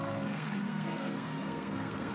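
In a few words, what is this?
monster truck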